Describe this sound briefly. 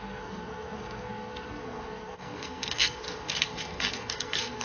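Fettuccine being tossed in tomato sauce in a nonstick pan, with a low steady hum underneath.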